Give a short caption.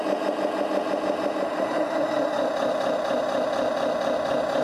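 Simulated truck diesel engine idling from the RC model's sound module, played through its small speaker: a steady, fast-pulsing idle whose pitch sags briefly a few times.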